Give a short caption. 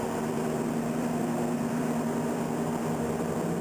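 Motor-generator (MG) set of a Škoda 14Tr trolleybus humming steadily under the floor. It is the rotary converter that supplies the vehicle's low-voltage power. Its several steady tones hold a constant pitch.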